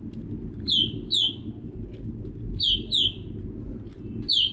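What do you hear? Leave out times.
A bird chirping.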